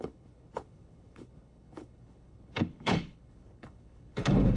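Soft footsteps about every half second, then the click of a door handle around three seconds in and a heavy door thud near the end.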